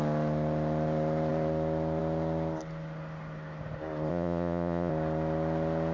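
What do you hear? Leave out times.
Turbocharged 2.0 L EcoBoost four-cylinder of a big-turbo Ford Focus ST pulling hard through the gears. Its pitch climbs steadily in each gear and drops at several upshifts, and a loud rushing hiss builds with the revs on the two longest pulls.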